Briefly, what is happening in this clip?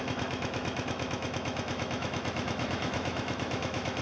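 Heavy demolition excavator's diesel engine running steadily, with a fast, even rattling pulse throughout.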